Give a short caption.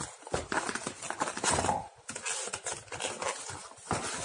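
Cardboard packaging being handled: card and paper scraping, sliding and rustling in irregular bursts as a small speaker is worked out of its fitted card tray.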